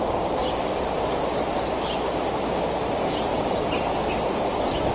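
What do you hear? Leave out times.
Steady low outdoor rushing noise, with frequent brief high chirps from small birds scattered throughout.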